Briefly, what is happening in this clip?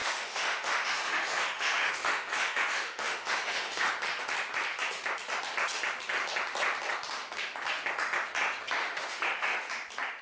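Audience applauding.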